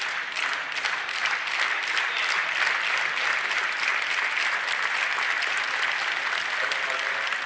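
Audience applauding: a steady, dense clapping throughout.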